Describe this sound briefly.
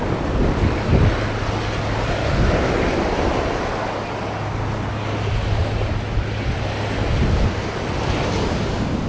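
Wind buffeting the microphone, in gusts, over the steady rush of surf breaking on a sandy beach.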